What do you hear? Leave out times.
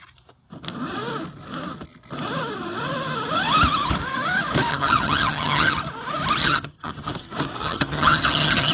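Axial Wraith RC rock crawler's electric motor and geartrain whining, the pitch gliding up and down with the throttle.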